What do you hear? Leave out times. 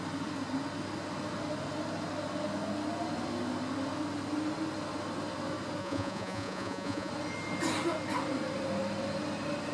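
Electric commuter train heard from inside the carriage as it moves through an underground station, traction motors whining upward in pitch as it picks up speed over a steady rumble.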